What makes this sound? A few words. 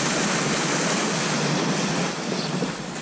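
waves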